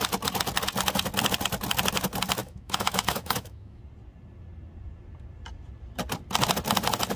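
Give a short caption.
Fast typing on a 1925 Remington Model 2 portable typewriter: its typebars clack against the platen in quick continuous runs, broken by a few short pauses.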